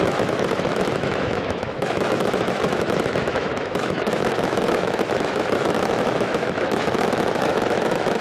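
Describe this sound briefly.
Ground-level fireworks firing in a dense, unbroken run of rapid bangs.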